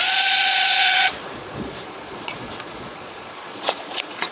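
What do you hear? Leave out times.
Fence-repair work.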